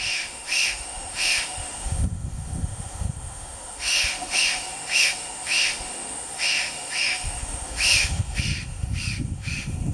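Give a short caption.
White-throated magpie-jay calling.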